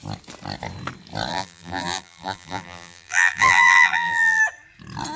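A rooster crows once, loudly, about three seconds in, the call lasting about a second and a half. Before it, pot-bellied pigs grunt in short, repeated sounds.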